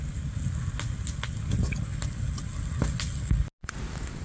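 Campfire crackling faintly with scattered pops, two louder snaps about three and three and a half seconds in, over a low rumble. The sound cuts out for an instant just before the end.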